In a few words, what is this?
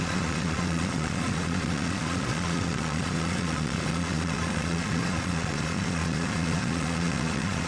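gas furnace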